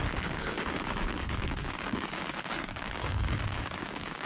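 Rain falling steadily on the fabric of a pop-up canopy overhead, a passing rain squall.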